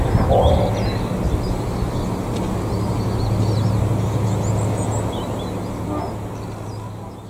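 Small birds chirping over a low, steady drone that fades out over the last couple of seconds.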